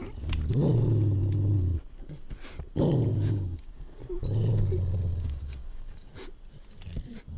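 Dog growling low, in three long growls a second or so apart.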